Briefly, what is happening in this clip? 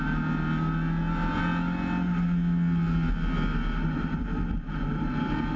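MGA race car's four-cylinder engine running hard at high revs, heard from the open cockpit. Its pitch drops and climbs again several times.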